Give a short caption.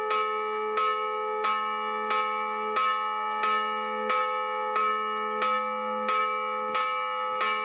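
A large church bell struck over and over by a Pulsator automatic electric bell ringer.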